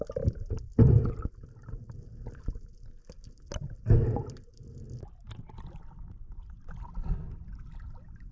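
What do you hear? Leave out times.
Underwater water noise heard through an action camera's housing while free-diving with a pole spear.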